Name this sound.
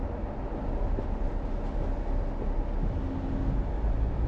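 car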